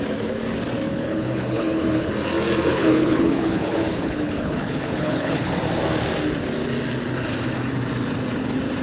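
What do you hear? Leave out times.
A pack of short-track racing pickup trucks running at race speed, several engine notes overlapping and shifting in pitch as they lap the oval.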